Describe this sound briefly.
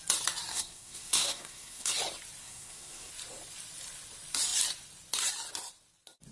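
A spatula scraping and stirring sliced banana blossom in a sizzling metal wok.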